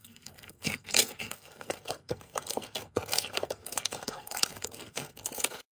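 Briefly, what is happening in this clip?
Hands squishing and pressing pink slime, with a dense run of crackling, popping clicks and sticky tearing.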